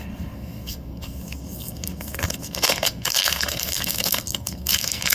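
Foil Yu-Gi-Oh! booster pack wrapper crinkling and tearing as it is opened. It starts about halfway through as a run of irregular crackles.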